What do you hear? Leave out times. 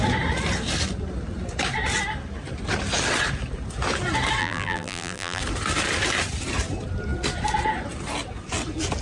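Irregular strokes of a knife cutting and scraping old dry sheaths off banana plant stems, with crisp cuts and rustles of fibrous leaf material. Chickens are calling in the background.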